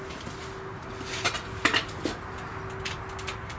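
A steel skimming tool clinking and scraping against a clay crucible while dross is skimmed off molten aluminium. There are a handful of sharp metallic clinks, the loudest around the middle, over a faint steady hum.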